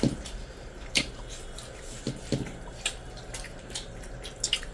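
Hands kneading rice and curry on metal plates, making soft wet squishing and smacking sounds, with scattered short clicks and a few brief low thuds.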